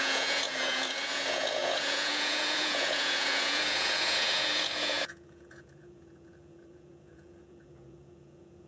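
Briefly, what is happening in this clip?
Electric hand mixer whirring as it creams softened butter and brown sugar in a glass bowl.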